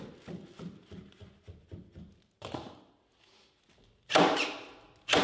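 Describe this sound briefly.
Carpet tile being fitted onto a wooden stair step, with irregular knocks and scuffs of handling.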